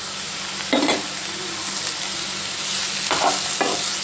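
Chopped mushrooms and onions sizzling in a frying pan while a wooden spatula stirs them, with sharp knocks of the spatula against the pan about a second in and a few more near the end.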